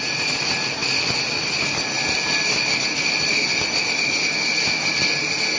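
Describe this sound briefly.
Belt grinder running with a carbon-steel knife blade pressed against the abrasive belt.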